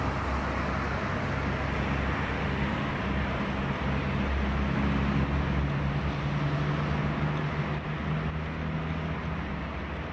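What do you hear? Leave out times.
Road traffic noise: a steady rush of passing vehicles with a low engine hum underneath.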